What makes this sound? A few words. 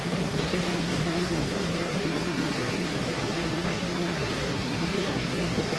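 truck engine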